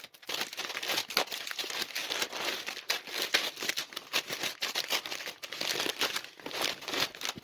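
Plastic grocery packets crinkling and cloth tote bags rustling as items are pulled out one after another, a continuous irregular crackle.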